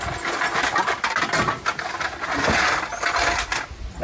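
White sacks being pushed and packed into the covered bed of a pickup truck: rustling of the sack material with scattered knocks, and a longer, louder rustle about three seconds in.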